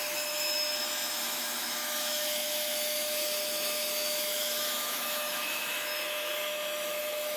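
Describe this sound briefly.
2011 Hoover Spin Scrub Max Extract 77 carpet shampooer running steadily with a constant whining hum, its suction motor pulling water back out of wet carpet.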